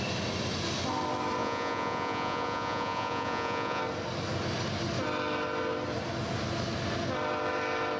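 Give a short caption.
Diesel locomotive air horn sounding a salute: several held chords broken by short gaps.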